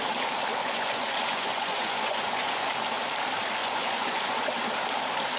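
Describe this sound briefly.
Steady rush of running water in a stream, with scattered faint ticks.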